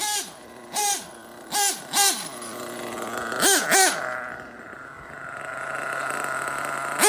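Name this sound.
nitro RC engine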